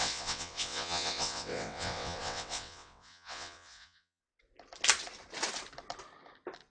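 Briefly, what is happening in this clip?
Footsteps crunching over debris on a floor.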